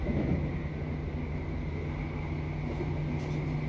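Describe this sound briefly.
Onboard a British Rail Class 150 Sprinter diesel multiple unit.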